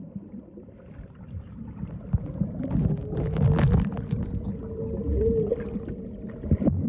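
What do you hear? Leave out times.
Muffled underwater water movement heard through a sealed waterproof phone case: low rumbling and gurgling, with short wavering tones that slide up and down and a few sharp knocks against the case.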